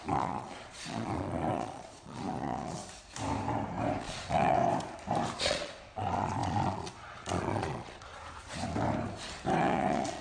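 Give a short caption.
Great Danes growling in play while tugging on a rope toy.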